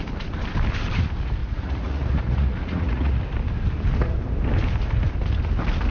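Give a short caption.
Mountain bike riding fast down a dirt forest singletrack: a steady low rumble of wind buffeting the camera's microphone and tyres rolling over dirt, broken by quick knocks and rattles as the bike hits roots and bumps.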